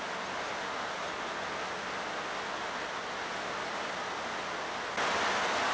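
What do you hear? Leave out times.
Steady rushing, hiss-like noise with no distinct tone.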